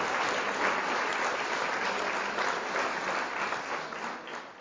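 Crowd applause, a dense patter of many hands clapping, fading out near the end.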